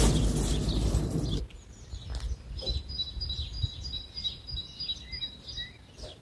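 Low outdoor rumble and hiss that cuts off abruptly about a second in. Then near quiet with small birds chirping and a short repeated high trill.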